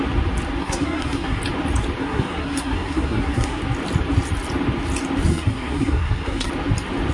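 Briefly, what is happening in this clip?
Wet squishing of fingers kneading rice and potato-paneer curry on a steel plate, mixed with chewing and scattered small wet clicks, over a steady low hum.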